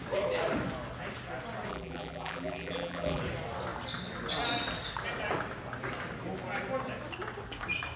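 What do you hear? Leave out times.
Ping-pong balls clicking sharply off paddles and tables in irregular runs, from this rally and several others going on at once, over the chatter of voices.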